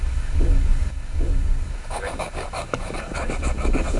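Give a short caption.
Pen scratching in many short writing strokes.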